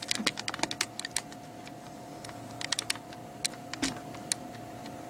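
Quick, irregular taps and clicks on a laptop as the HSET test tool is operated. They come in three groups: a run of clicks from about a third of a second to one and a half seconds in, a few around three seconds, and more around four seconds. A faint steady tone sounds underneath.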